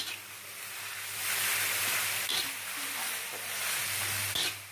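Chopped torch ginger flower and spring onions sizzling in a hot wok while a spatula stirs and scrapes them, with a few sharp knocks of the spatula against the pan over a steady low hum.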